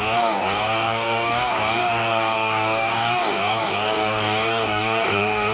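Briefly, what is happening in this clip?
Large two-stroke chainsaw cutting into the trunk of a big mahogany tree, its engine note dipping and recovering again and again as the chain bites into the wood.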